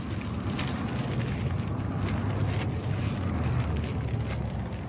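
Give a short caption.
Thin plastic bag crinkling and rustling as a whole mackerel is handled in it, over a low rumble of wind on the microphone.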